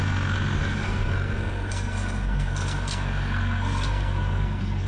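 Wheeled excavator's diesel engine running steadily with a high whine, with a few short scraping sounds about one and a half to two and a half seconds in.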